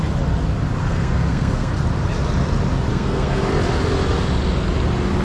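Street traffic noise from motorbikes and cars running along the road: a steady low rumble.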